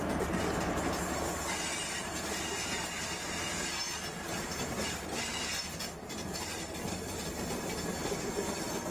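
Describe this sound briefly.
Class 43 HST power car diesel engine running steadily as the train moves past, joined by the rumble of carriages on the rails.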